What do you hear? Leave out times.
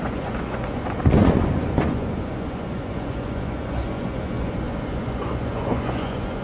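Distant aerial fireworks shells bursting over a steady background rumble.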